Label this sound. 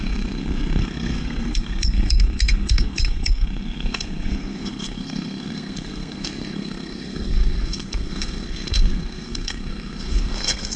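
oyster shells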